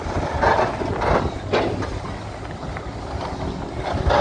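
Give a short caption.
A heavy vehicle's engine rumbling at low speed as it slowly tows a large catamaran on a multi-axle trailer, with irregular creaks and rattles from the trailer and its load.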